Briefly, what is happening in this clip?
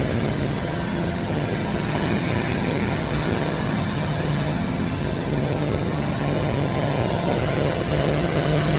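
Bobcat S650 skid-steer loader's diesel engine running steadily as the machine drives about, its revs shifting slightly now and then.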